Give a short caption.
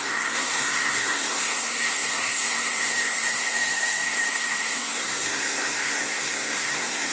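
A hair dryer running steadily throughout: an even, loud rush of air with a constant high whine.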